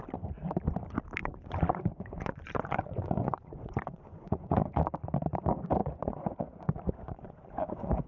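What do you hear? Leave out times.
Water sloshing and gurgling around a camera held just under the surface, heard muffled, with many small knocks and crackles.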